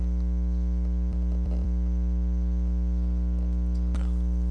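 Steady electrical mains hum: a low hum with a stack of evenly spaced buzzing overtones, with one faint click about four seconds in.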